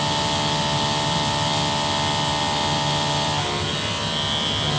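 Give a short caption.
Motorised spray pump running steadily, feeding a high-pressure spray hose, with a steady humming tone.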